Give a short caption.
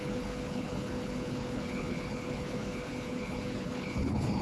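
Steady mechanical hum of a running PET preform injection moulding machine on trial.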